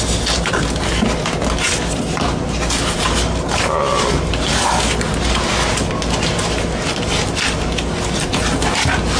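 Small scissors snipping through a plastic mailer bag, with the crinkle and rustle of the plastic and a cardboard record mailer being handled: irregular snips and light clicks.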